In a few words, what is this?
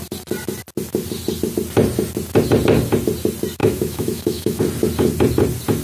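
marker on whiteboard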